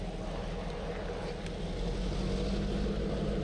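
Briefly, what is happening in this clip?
Diesel locomotive of an excursion train running with a steady low engine drone.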